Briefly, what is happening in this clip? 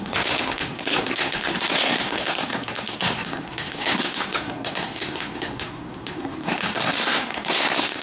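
Crinkly plastic snack bag of individually wrapped mini cakes being handled and turned over, crackling in irregular bursts.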